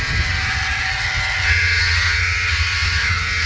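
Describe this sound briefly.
Electric hair clippers buzzing as they shave a head.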